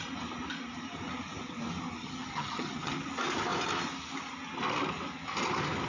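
JCB tracked excavator's diesel engine running under hydraulic load as the bucket digs into earth, with several short louder noisy surges about three and a half, four and a half and five and a half seconds in.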